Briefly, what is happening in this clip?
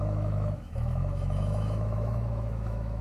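JCB 3DX backhoe loader's diesel engine working under load, its pitch rising and falling again and again as the front bucket digs into soil and lifts it, with a few brief knocks along the way.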